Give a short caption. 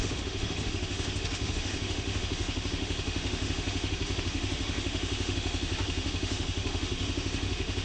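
KTM 990 Super Duke's 999 cc V-twin engine running steadily at low revs.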